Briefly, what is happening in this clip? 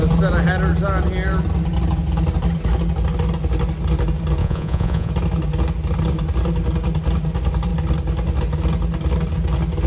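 Rebuilt 350 cubic-inch V8 of a 1967 Chevrolet Camaro, fitted with headers, idling steadily.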